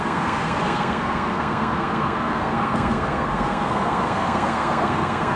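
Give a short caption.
Loud, steady rush of wind buffeting through an open car window at highway speed, mixed with road noise, heard inside the cabin.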